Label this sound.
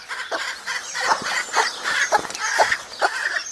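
chickens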